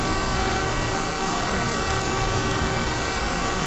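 Steady electrical mains hum and hiss, with several faint steady tones; no speech.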